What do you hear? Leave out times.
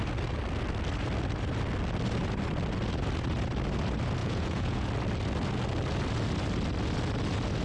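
Zenos E10R's turbocharged four-cylinder engine running hard at track speed, heard from the open cockpit under loud, steady wind buffeting on the microphone.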